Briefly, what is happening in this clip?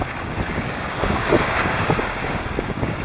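Small waves washing in over a pebbly shore, swelling and easing.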